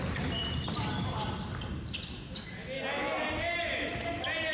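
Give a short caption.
Basketball bouncing on a wooden gym floor during play, with players calling out. The repeated knocks and voices echo in a large hall.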